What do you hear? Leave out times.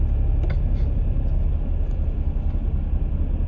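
2023 Ford Escape's 1.5-litre three-cylinder engine cold-started at 10°F, heard from inside the cabin.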